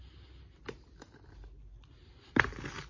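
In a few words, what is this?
concrete impact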